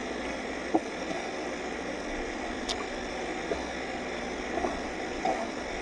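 Radio-controlled racing boat under way, heard from its own deck: a steady rush of water along the hull and its running drive, with a few small knocks as it meets small waves.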